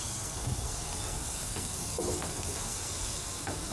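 Steady hiss of food cooking on a barbecue grill, with a few light clicks.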